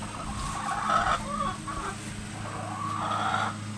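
Chickens clucking, a string of short calls and one longer call past the middle, over a steady low hum.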